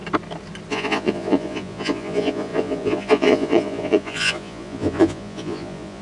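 Small hand screwdriver turning screws to fasten a limit switch onto a 3D-printed plastic block: a string of faint, irregular clicks, ticks and scrapes of the tool and parts, thinning out near the end.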